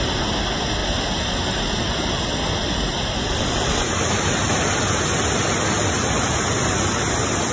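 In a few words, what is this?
waterfall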